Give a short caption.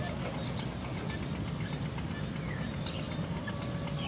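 Outdoor ambience of scattered short bird chirps and calls over a steady hiss, with a constant high-pitched whine throughout.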